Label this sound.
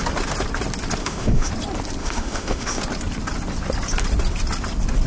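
horse hooves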